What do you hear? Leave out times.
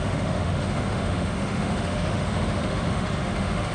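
Rice combine harvester's diesel engine and threshing works running steadily as it harvests flattened, storm-lodged rice.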